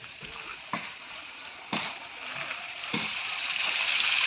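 Running water, trickling faintly at first and growing louder over the last second or two, with a few soft knocks about once a second.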